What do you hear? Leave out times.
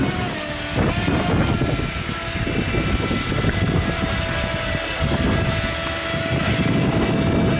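Electric motor of an FT007 radio-controlled speedboat whining steadily as it runs on the water.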